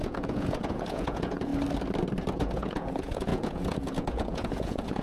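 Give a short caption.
Heil Half/Pack garbage truck compacting a load during a packing cycle: trash, styrofoam and plastic crushing with a dense run of irregular cracks and snaps, over the steady low rumble of the truck's engine and hydraulics.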